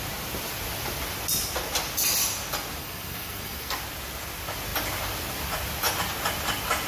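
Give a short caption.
Wascator FOM 71 laboratory front-loading washing machine running with a steady hiss.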